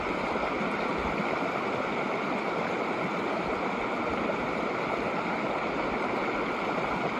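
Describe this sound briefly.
Shallow snowmelt mountain creek flowing steadily over rocks, an even rushing of water.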